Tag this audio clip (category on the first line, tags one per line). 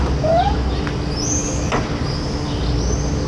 Soundscapes > Urban
Hypercardioid
FR-AV2
July
field-recording
Single-mic-mono
Tascam
bell
Aude
MKE600
ambience
11260
church
ringing
2025
Sennheiser
ding
Juillet
Shotgun-mic
Esperaza
outdoor
Shotgun-microphone
MKE-600
church-bell
dong